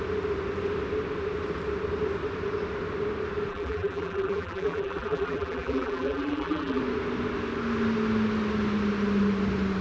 Strawinskylaan, Amsterdam, Netherlands - WTC airco
Drone of airconditioning from the WTC building